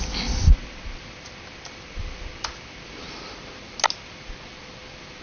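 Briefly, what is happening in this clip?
Computer mouse clicks.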